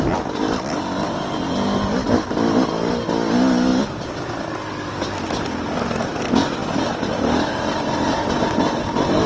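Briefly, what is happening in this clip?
Off-road dirt bike engine, heard from on board the bike, revving up and easing off again and again over a rough muddy trail.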